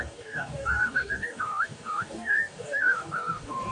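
Whistling: a string of short notes that glide up and down and trill, ending on one held note, over an irregular low rumble.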